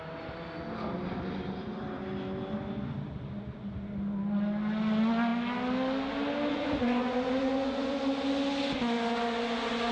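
Supercharged Toyota 2ZZ-GE 1.8-litre four-cylinder of a Lotus 2-11 race car accelerating hard, its pitch climbing and dropping sharply at two upshifts in the second half. The sound gets louder about halfway through as the car comes past.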